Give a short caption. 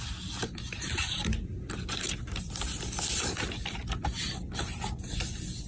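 An Apple Watch band's cardboard box being torn open and handled. The sound is irregular paper tearing, scraping and rustling, with a few sharper clicks.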